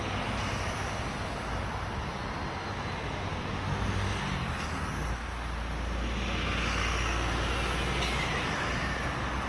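Road traffic with buses passing close by. A deep engine rumble swells through the second half as a bus goes past, with a faint falling whine.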